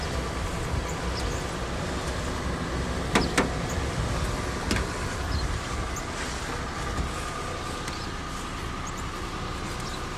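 Snow brush sweeping snow off a car's windows and side mirror, with a few sharp knocks of the brush, over the steady low rumble of the car idling as it warms up in the cold.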